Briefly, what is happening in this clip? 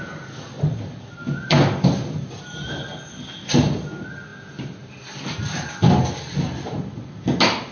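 PVC ceiling panels being pushed and knocked into place overhead: a series of irregular plastic knocks and clatters, with a few short squeaks as a panel slides in its channel.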